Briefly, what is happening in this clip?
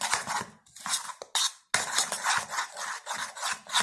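Besan batter being stirred briskly in a ceramic bowl, a rapid run of wet scraping strokes against the bowl, worked to keep lumps from forming.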